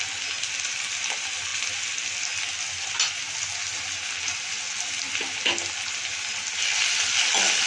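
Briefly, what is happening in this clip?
Sliced onions and cumin seeds sizzling in hot oil in a kadhai, being fried soft and light brown. Now and then a metal spatula stirs them with short clicks and scrapes against the pan.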